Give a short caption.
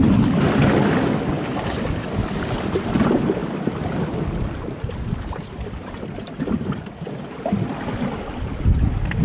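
Small sea waves washing and splashing against shoreline rocks, with wind buffeting the microphone.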